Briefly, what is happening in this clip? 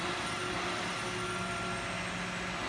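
Heavy wrecker's diesel engine running steadily with an even hum and a faint, wavering high whine, as the wrecker's controls are worked.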